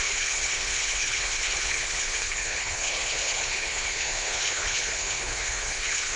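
Water spraying from a garden hose nozzle: a steady hiss that grows louder and rougher near the end.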